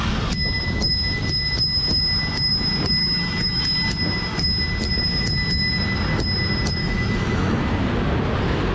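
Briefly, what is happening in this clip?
Steady motor-traffic and road noise while cycling along a busy street.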